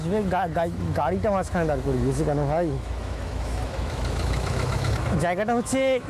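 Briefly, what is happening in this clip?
A man talking over street traffic, with a heavy vehicle's engine rumbling close by.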